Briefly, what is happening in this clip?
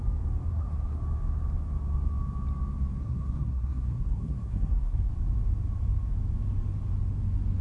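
Light piston-engine aircraft running steadily, a deep rumble with a faint thin whine above it that slowly fades.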